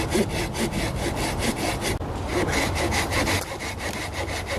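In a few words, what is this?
hand saw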